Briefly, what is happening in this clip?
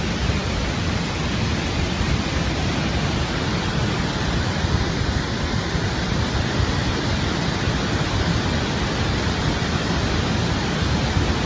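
A massive surge of muddy floodwater rushing down a channel: a loud, steady, unbroken rush of water.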